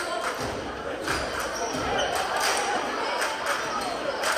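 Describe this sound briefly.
Basketball bouncing in irregular thuds on a hardwood gym floor, over the steady chatter of spectators in a large, echoing gym.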